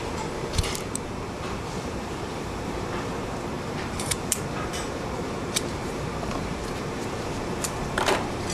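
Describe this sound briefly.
Fish-cutting work at a seafood stall.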